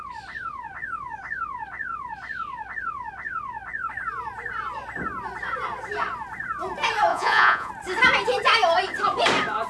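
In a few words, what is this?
car alarm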